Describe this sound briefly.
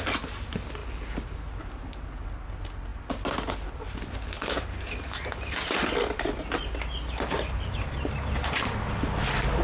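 Packaging being handled: rustling with many scattered sharp clicks and knocks.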